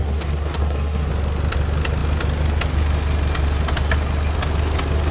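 Steady low engine and road drone heard inside a moving vehicle, with a few faint clicks.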